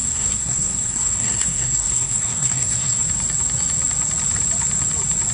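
Steady high-pitched insect buzz, one unbroken tone held throughout, over a low steady rumble.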